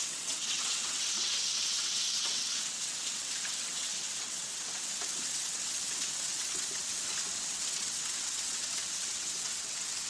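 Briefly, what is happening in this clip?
Hailstorm.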